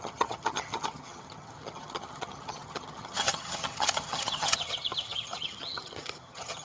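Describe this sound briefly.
Alloy car wheel being scrubbed with a wheel brush: quick, rhythmic rubbing strokes over the wet, foamy rim.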